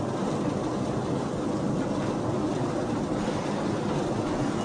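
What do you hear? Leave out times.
D53K CNC radial-axial ring rolling machine rolling a red-hot steel ring: a loud, steady mechanical rumble and clatter from the rolls and drives.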